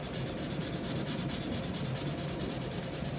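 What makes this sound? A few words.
marker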